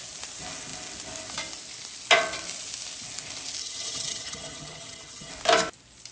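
Butter and corn sizzling on a hot flat-top griddle as the cob is rolled through the melting butter with a metal spatula and bench scraper. There are a couple of sharper knocks of the metal tools on the plate. The sizzle cuts off about five and a half seconds in.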